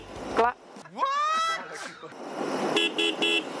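Royal Enfield Interceptor 650's horn sounded in three short, quick toots near the end.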